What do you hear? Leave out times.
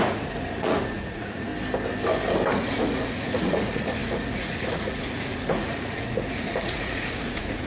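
Chopped garlic sizzling as it sautés in olive oil in a non-stick frying pan, stirred with a wooden spatula.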